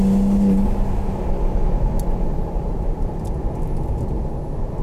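BMW M2 G87's twin-turbo inline-six running on the move. Its steady note rises slightly and then drops away about a second in, leaving a rumble of engine and road noise.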